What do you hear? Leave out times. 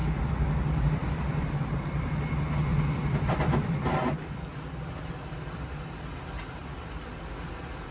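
Steady low engine hum and running noise of a moving vehicle.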